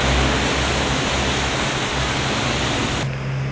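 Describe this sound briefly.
Heavy rain pouring on a flooded street with cars driving through the water, tyres hissing and splashing.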